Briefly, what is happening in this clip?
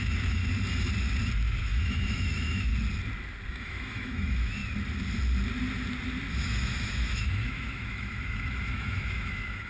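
Wind rushing over the camera's microphone in wingsuit flight.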